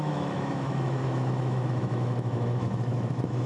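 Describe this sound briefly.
Onboard sound of a sport motorcycle's engine at track speed, with wind rushing past. The engine is held high.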